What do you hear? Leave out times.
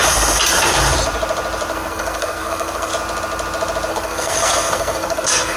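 205 series electric train running.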